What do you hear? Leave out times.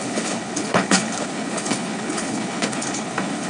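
Hamster chewing food inside a glass: rapid, faint crunching clicks in short clusters.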